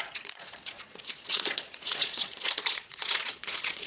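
MRE ration packets, plastic bags and foil-laminate pouches, crinkling and rustling as they are picked up and handled: an irregular, rapid run of crackles.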